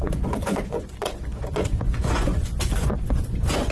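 Irregular scrapes and clinks of pliers working along the riveted aluminum edge of a boat's deck, several a second, over a steady low rumble.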